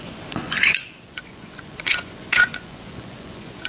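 Metal lighter cases clinking against each other as they are handled: three sharp metallic clinks in the first three seconds and a fainter one near the end.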